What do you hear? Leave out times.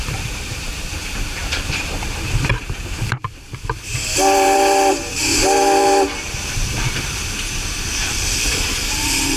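Steam locomotive whistle blowing.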